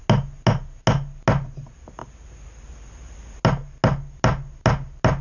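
A flat block of wood knocking repeatedly on a Yanmar 1GM10 raw-water pump assembly, driving the shaft down through its bearing and seals. There are five sharp knocks at about two and a half a second, a pause of about two seconds, then six more at the same pace.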